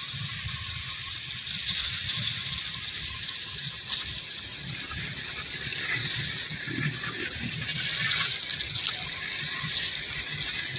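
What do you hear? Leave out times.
Birdsong in the background.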